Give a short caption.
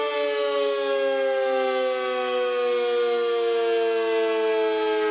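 Sentry 40V2T dual-tone outdoor warning siren winding down, its two-note chord sliding slowly and steadily lower in pitch as the rotors coast after shutting off.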